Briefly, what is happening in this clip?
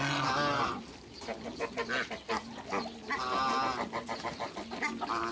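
Domestic ducks and Egyptian geese calling repeatedly in short calls.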